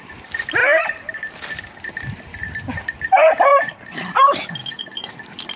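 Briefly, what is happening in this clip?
Hunting beagles baying.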